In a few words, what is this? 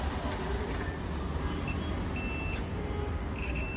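multimeter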